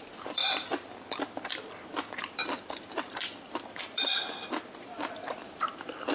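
A person chewing a mouthful of grilled eel and rice close to a clip-on microphone: wet mouth clicks and smacks several times a second, with two louder smacks about half a second in and about four seconds in.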